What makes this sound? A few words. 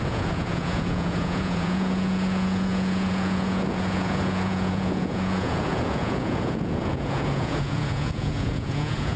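snowmobile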